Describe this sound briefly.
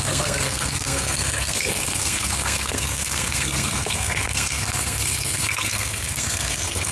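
Hands squelching and scooping through wet pond mud, with muddy water dribbling and splashing. The sound is faint, with scattered short wet splats over a low steady rumble.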